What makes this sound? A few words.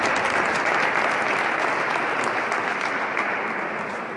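applause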